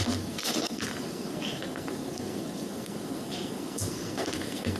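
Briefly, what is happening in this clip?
Small metallic clicks and taps from metal butterfly clutch backs being pressed onto enamel pin posts and the pins being handled on a tabletop.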